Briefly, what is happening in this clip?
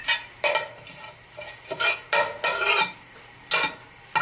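Metal spoon stirring and scraping in a cooking pot in a run of short, irregular strokes as whole spices are added, with a light sizzle underneath.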